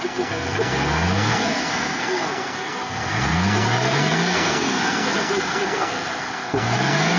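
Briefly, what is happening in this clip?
Stock UAZ-469 off-roader's engine revved up and eased off over and over, about eight rising surges, as it works through deep mud in a struggle for traction.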